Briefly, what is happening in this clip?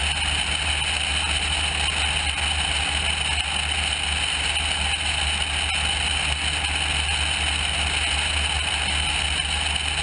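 Loud, steady wind noise rushing over an externally mounted camera, with the drone of a small high-wing airplane's engine holding steady in cruise flight underneath.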